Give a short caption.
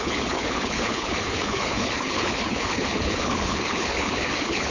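Water splashing steadily from the small bubbler jets of a tiered, tiled fountain and falling back into its basins, with a low rumble now and then.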